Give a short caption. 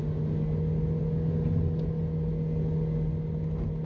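Car engine running with road noise, heard from inside the cabin while driving.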